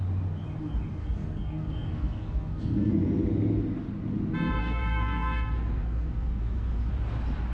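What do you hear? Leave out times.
Car and road noise from inside a moving car in city traffic: a steady low rumble.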